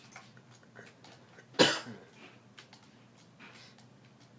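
A person coughs once, sharply, about one and a half seconds in. Faint clicks of a computer mouse and keyboard are scattered through the rest.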